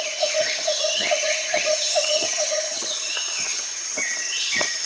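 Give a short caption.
Outdoor birdsong: several birds calling with short repeated and sliding high notes over a steady high-pitched insect drone.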